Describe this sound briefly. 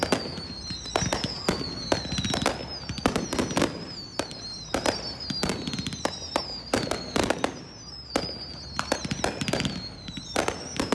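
Fireworks display: a rapid, continuous string of aerial shell bangs and crackles, with high whistles that fall in pitch repeating through most of it.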